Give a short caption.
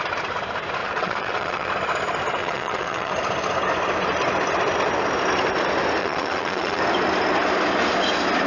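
British Rail Class 50 diesel locomotive, with its English Electric 16-cylinder engine, passing with a train of passenger coaches: a steady, loud mix of engine and wheels on rail.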